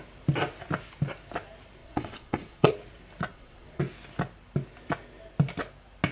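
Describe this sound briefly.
A spatula scraping and knocking against a plastic mixing bowl as cake batter is emptied into a metal cake ring.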